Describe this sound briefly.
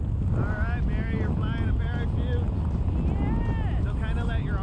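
Heavy wind rush buffeting the camera microphone during a tandem parachute descent.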